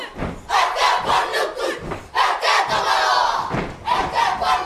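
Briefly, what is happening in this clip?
A children's kapa haka group performing a haka: many voices shouting the chant in unison in short, forceful phrases, with thuds from stamping between them.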